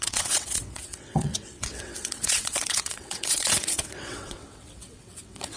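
Foil wrapper of a Panini Zenith hockey card pack being torn open and crinkled in the hands: a run of short crackling tears, loudest around the middle.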